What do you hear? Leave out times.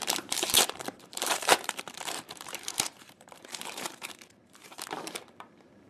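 Metallic foil wrapper of a trading card pack crinkling and tearing as it is pulled open by hand.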